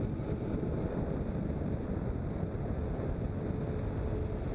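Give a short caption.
Steady rush of wind and motor noise picked up by a camera riding on a twin-engine RC model plane in flight, with a faint steady hum underneath.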